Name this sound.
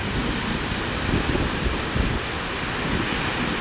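sea waves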